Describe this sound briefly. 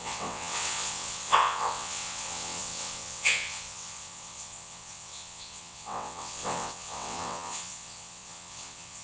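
Chopped garlic sizzling in a frying pan, with a silicone spatula stirring, scraping and tapping against the pan.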